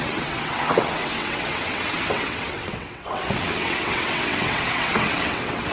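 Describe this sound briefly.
Electric power tool running on concrete during wall hacking, a steady grinding noise.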